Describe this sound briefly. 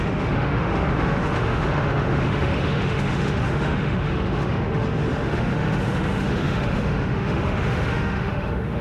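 Test firing of the Bloodhound SSC prototype hybrid rocket with its Cosworth Formula One engine-driven pump: a very loud roar starts abruptly. The engine's whine holds steady.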